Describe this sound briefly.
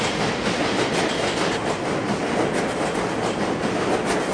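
An R160A subway train on the elevated J line running along the platform, its wheels clattering over the rail joints.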